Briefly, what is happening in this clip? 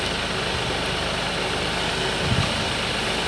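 Tractor engine running steadily as the tractor drives slowly with its mounted boom sprayer, with a few dull thumps.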